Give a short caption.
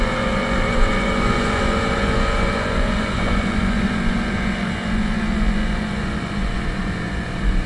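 Motorcycle engine running under way with wind and road rush.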